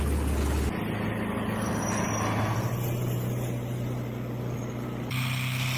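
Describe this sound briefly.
Belarus tractor's diesel engine running steadily with a low, even drone.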